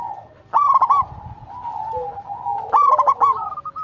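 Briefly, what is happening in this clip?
Zebra dove (perkutut) cooing repeatedly.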